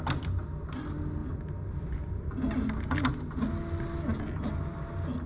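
Prusa XL 3D printer's stepper motors whining in short moves that step between pitches as the print head travels along the gantry during calibration, with a few sharp clicks, the loudest about five seconds in.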